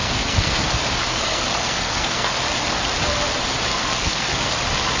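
Steady splashing of water in a koi pond, a continuous rushing hiss.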